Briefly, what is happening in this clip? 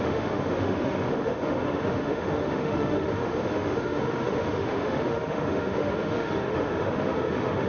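Truck-mounted borewell drilling rig running steadily under load as it drills, its engine and air-blown drilling making a constant loud hum with no break.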